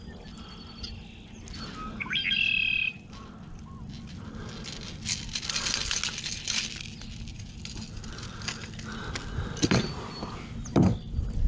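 Handling noise as a fish is unhooked from a treble-hooked jerkbait in a kayak: rustling and faint clinks, a brief high squeak near two and a half seconds in, and two sharp knocks about nine and a half and ten and a half seconds in.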